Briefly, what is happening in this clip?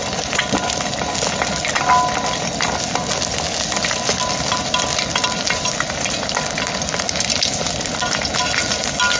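Eggs frying on a round grill pan over a portable gas stove: a steady sizzle with frequent small spits and pops.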